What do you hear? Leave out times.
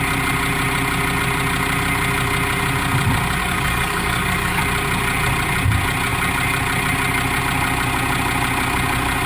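Land Rover Defender 90 engine idling steadily.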